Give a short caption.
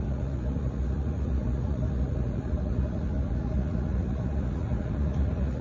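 Airliner cabin noise while taxiing after landing: a steady low rumble with a faint steady whine running through it.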